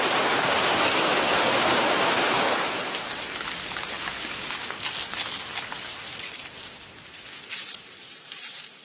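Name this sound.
ambient noise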